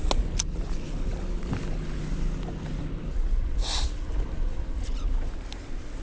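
Boat motor humming steadily under low wind rumble on the microphone, with the hum stopping about three seconds in. A few sharp clicks sound in the first second, and a short hiss comes about four seconds in.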